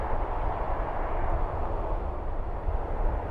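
The twin CFM56-7B jet engines of a Boeing 737-700 running steadily as the airliner taxis, a constant low rumble with no change in thrust.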